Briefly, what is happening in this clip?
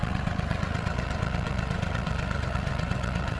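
Diesel farm tractor engine running steadily under load as the tractor works over a loose sand bank, a rear tyre churning up sand.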